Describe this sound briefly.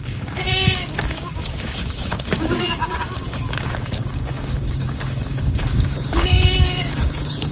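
A herd of goats bleating.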